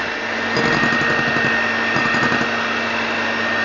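Electric hand mixer running at low speed, its beaters turning through stiff meringue in a glass bowl to even out the air bubbles. A steady motor whine, with two brief bursts of high clicking about a second in and a little after two seconds.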